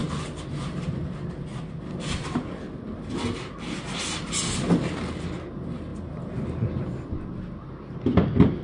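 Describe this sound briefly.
Flat-pack bookshelf panels and their packaging being handled: boards sliding and rubbing against each other, with scattered knocks.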